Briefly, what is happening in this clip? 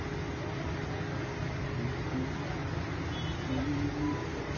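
Steady rumble of road traffic.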